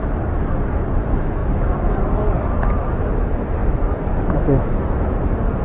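Steady low rumble of a busy indoor public hall, with faint, indistinct voices in the background.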